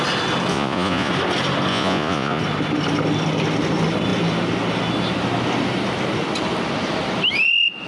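Steady low hum of a standing locomotive running. About seven seconds in, a brief high tone rises sharply and cuts off suddenly.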